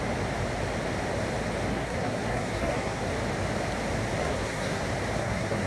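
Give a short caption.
Steady rushing of flowing water, an even unbroken wash of sound.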